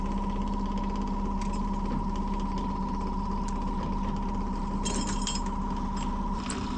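Boat's outboard motor running steadily at slow trolling speed, an even hum with a low rumble. A short cluster of light clicks comes about four and a half seconds in.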